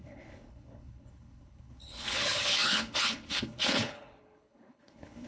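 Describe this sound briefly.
DeWalt cordless driver running in short bursts as it drives screws through a screen door's hinge rail into the door frame.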